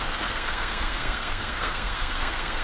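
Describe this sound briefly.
Steady rain falling on a tin roof: a dense, even patter of drops on the metal, with many single drop ticks standing out.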